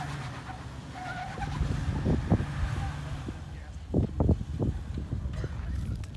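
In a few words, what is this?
jeep engine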